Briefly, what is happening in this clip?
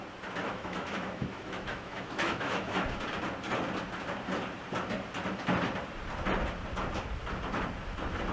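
Rain falling on the roof overhead, heard from inside a small hunting shack: a steady, dense patter of many separate drops.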